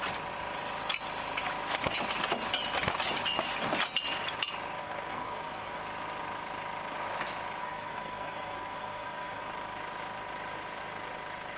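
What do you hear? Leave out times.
Engine driving the hydraulics of a truck-mounted cattle hoof-trimming crush, running steadily.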